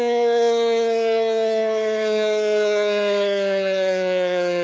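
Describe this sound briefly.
Sentry 3V8 tornado siren, installed in the early 1970s, sounding its Alert signal: one loud steady tone.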